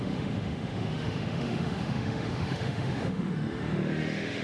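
Small motorcycle engines running on a road: a scooter idling close by, then, after an abrupt change about three seconds in, motorcycles riding past.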